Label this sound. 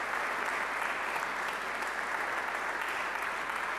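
applause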